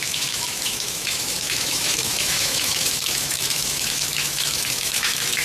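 Rain falling on a hard surface: a steady hiss full of small irregular drop ticks.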